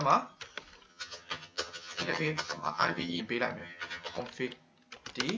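Computer keyboard typing: runs of short, sharp key clicks starting about half a second in, with speech over parts of it.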